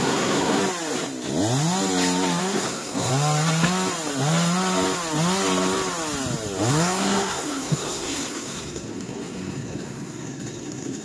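Chainsaw revved up and down about six times while cutting dry coconut fronds, then dropping back to a lower, steadier run for the last few seconds.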